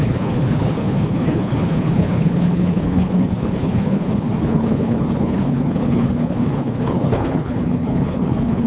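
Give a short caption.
Machinery inside the Silver Spade, a Bucyrus-Erie 1950-B electric stripping shovel, running loud and steady as the deck and upper works swing.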